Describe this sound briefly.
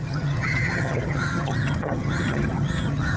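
Riverside ambience with birds calling over and over and sharp wooden knocks at irregular intervals, which fit a punting pole striking a small wooden boat.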